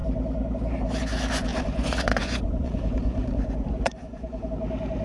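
Bass boat's outboard motor running steadily, overlaid by a few short rubbing and scraping noises of the camera being handled and moved, with a sharp click about three and a half seconds in, after which the low rumble drops.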